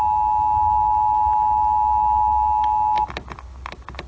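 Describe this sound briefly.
Emergency Alert System two-tone attention signal from a radio.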